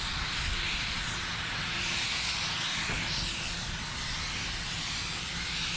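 Steam locomotive running: a steady hiss over a low rumble, with no distinct exhaust beats.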